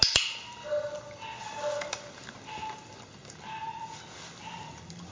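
A dog-training clicker clicking once, press and release heard as two sharp clicks close together just after the start, marking the dog for sitting at heel. Faint short tones follow.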